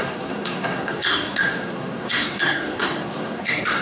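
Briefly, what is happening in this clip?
Crisp, irregular snaps of yardlong beans being broken into pieces by hand, mixed with a few short high squeaks from a baby monkey.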